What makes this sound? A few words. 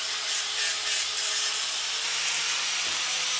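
angle grinder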